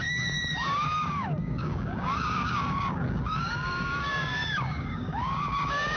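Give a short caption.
Women on a roller coaster screaming, a string of long high screams one after another, over the steady low rumble of the coaster cars running along the track.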